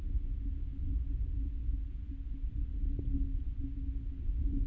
Vyžuonos, Lithuania, on swamped lakeshore
Geophone sticked into swamped, slowly moving up and down, lakeshore.
Utenos rajono savivaldybė, Utenos apskritis, Lietuva, 20 August 2022